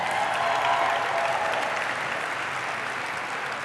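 Large audience applauding after a speech line, with a dense, steady patter of clapping that eases off slightly toward the end.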